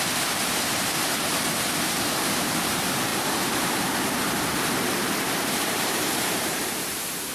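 Sea surf breaking and washing up a sandy beach: a steady, loud rush of water that eases slightly near the end.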